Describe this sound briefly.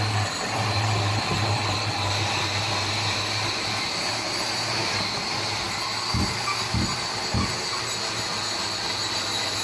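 Hand-held angle grinder with a cup wheel in a vacuum shroud, grinding cured crack filler flush with a concrete floor, with the HEPA dust extractor running on the same hose. A steady grinding noise throughout.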